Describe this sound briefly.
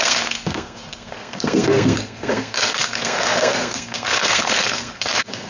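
Sealed plastic bags of LEGO pieces tipped out of a cardboard box, the bags crinkling and the bricks inside rattling.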